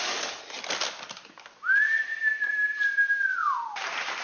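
A paper bag crinkles as a pan is pulled out of it, then a single long whistled note swoops up, holds steady for about two seconds, and slides down at the end.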